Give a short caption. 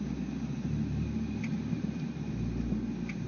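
Portable gas camping stove burning steadily under a pot, a continuous hiss.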